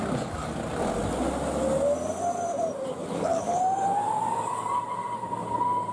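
Light diesel dump truck's engine revving hard under load as it pulls through deep mud, its wheels churning. A whine rises in pitch and holds high, then drops off briefly near the end.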